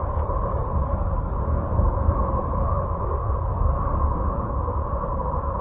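Planetary 'space sound' presented as the sound of Uranus: electromagnetic wave recordings converted into audio. It is a steady, unchanging drone, a low rumble with a hum over it.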